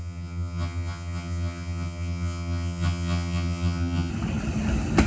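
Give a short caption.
Large Škoda-built steam locomotive hauling carriages approaches and passes close by: a building rumble with a hiss of steam as the engine goes by.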